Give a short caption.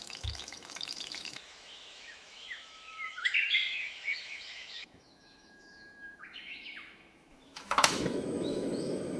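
Pasta cooking water hitting hot garlic olive oil in a steel frying pan, sizzling loudly at once and dying down gradually while it is stirred.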